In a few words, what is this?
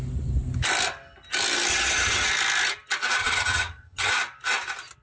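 impact wrench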